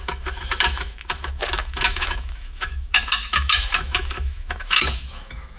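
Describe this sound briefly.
Hand wrench turning the mounting nuts on a truck's front air brake chamber.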